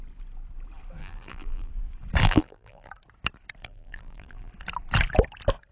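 Sea water sloshing and splashing around a camera at the surface, with a loud splash about two and a half seconds in as it goes under, then muffled underwater gurgling broken by a few sharp splashes near the end.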